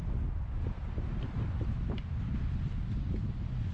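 Wind buffeting the microphone: a loud, steady low rumble with no clear pitch.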